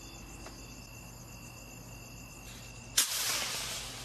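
A Diwali rocket carrying a sutli bomb ignites about three seconds in and takes off with a sudden loud rushing hiss, with two sharp cracks near the end. Crickets chirp steadily before the launch.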